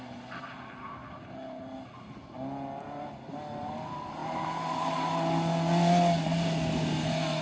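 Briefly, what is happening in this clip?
Slalom cars driven hard through a cone course: engines revving up and dropping back again and again as they accelerate and brake between the cones, with tyres squealing in the tight turns.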